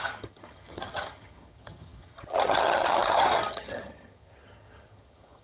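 Handling noises of a steel ATV snow-plow push frame and its mounting hardware on a shop floor: a few short scrapes, then a louder scrape lasting about a second just before the middle.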